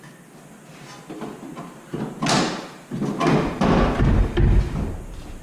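Knocks and clatter from work on a car's rear disc brake. A sudden sharp hit comes about two seconds in, then a quick run of heavy knocks about a second later.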